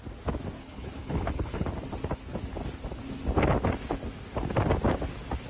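Wind buffeting the microphone on a boat running at speed, over the rush of its wake. The buffeting comes in gusts, quieter at first and louder from about three and a half seconds in and again near the end.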